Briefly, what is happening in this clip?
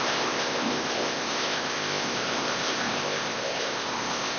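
A row of silver cold-spark stage fountains spraying sparks, giving a steady, even hiss.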